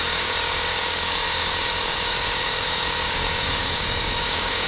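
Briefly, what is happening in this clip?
Battery-electric motors and rotors of a small RC aircraft hovering, heard up close from its onboard camera: a loud, steady whine made of many tones, with small changes in the low end as it manoeuvres.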